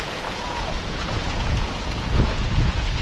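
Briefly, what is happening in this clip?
Heavy rain falling on open gravel ground, a steady hiss full of many small drop ticks.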